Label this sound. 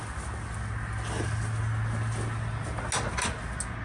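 gate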